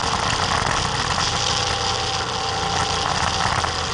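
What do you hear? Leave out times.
A vehicle's engine running as it drives along, with heavy wind and road noise on a camera mounted on the vehicle.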